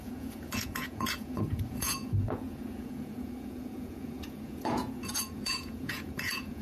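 Metal spoon clinking and scraping against a bowl while stirring semolina and flour with water into a stiff dough. The clicks come irregularly, with a quieter pause between about two and four seconds in.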